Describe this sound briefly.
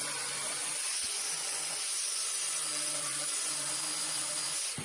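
Corded angle grinder with a cut-off wheel cutting into PVC pipe.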